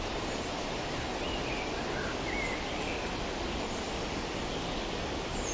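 Steady, even hiss of outdoor nature ambience, with a few faint bird chirps in the middle and another near the end.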